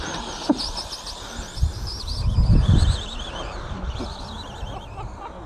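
Small birds chirping and twittering steadily from the hedgerow, over low gusts of wind buffeting the microphone, with one quick falling whistle about half a second in.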